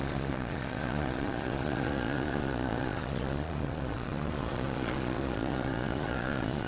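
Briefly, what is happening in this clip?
Off-road vehicle engine running under way on a dirt trail.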